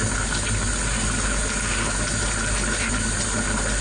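Mushroom curry simmering in a stainless steel pot on a gas burner: a steady, quiet bubbling hiss.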